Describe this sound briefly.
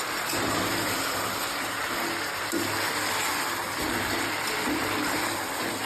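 Masala-coated fish pieces frying in a steel kadhai: a sizzle with irregular scrapes and clinks of a metal spatula against the pan as they are turned.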